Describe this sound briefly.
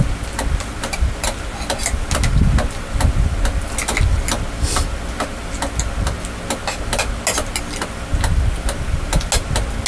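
Spoons and forks clinking and scraping on ceramic plates while eating, in irregular sharp clicks over a low, uneven rumble.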